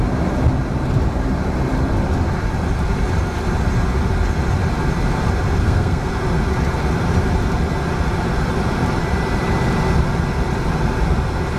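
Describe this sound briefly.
Steady drone of a small high-wing propeller aircraft's engine, heard from inside the cabin as the plane taxis on the ground after landing.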